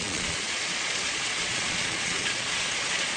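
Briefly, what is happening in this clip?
Steady heavy rain in a thunderstorm, with several low rumbles of thunder.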